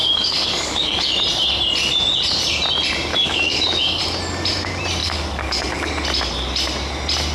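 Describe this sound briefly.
Small woodland songbirds singing and chirping, many short high notes overlapping.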